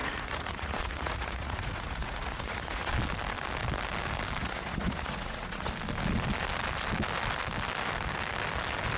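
Steady rain falling, with scattered drops ticking close by and a few low thumps, the rain a little heavier about six seconds in.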